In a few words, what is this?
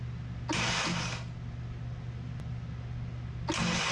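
engine starter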